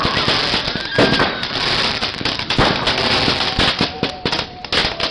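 Fireworks going off close by: a rapid, uneven string of bangs and crackles, with a few short whistles among them.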